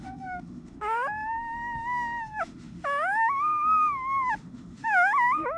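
Newborn German Shepherd puppy crying in a run of long, high, drawn-out wails, each rising at the start and then held for about a second and a half, with a shorter wavering cry between them, as its rear is rubbed with a wipe to stimulate it to relieve itself.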